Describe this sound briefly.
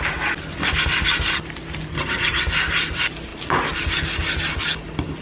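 Kitchen food-prep sounds on a board: two sharp knocks, and stretches of scraping and rubbing between them.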